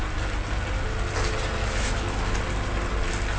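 Snake gourd and lentil curry simmering in a pan, a faint steady bubbling patter.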